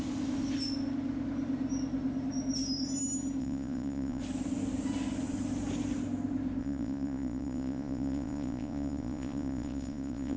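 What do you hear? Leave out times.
Electric commuter train running on the rails.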